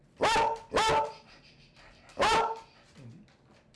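American Eskimo dog barking three times: two sharp barks in quick succession, then a third about a second and a half later. These are demand barks for a bite of the food held out to it.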